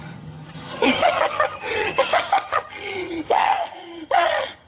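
A person laughing: a quick run of short, high-pitched snickering bursts starting about a second in, followed by a few longer, falling laughs.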